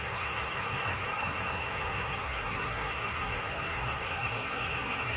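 HO-scale model train running on the layout: a steady mechanical hum with a thin, high whine that grows stronger near the end.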